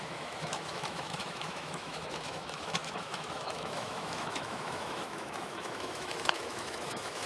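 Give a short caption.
7mm-scale model train's coaches and vans running past on the track.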